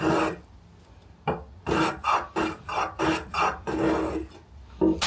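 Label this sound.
hand tool on wood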